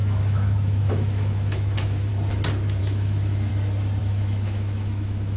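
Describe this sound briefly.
R&R passenger lift car travelling upward, its machinery giving a steady low hum.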